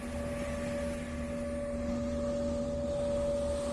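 A car ferry's engines droning steadily under way: a low rumble with a steady two-note hum.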